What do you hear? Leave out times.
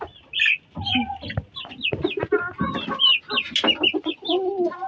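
Chickens in a coop clucking.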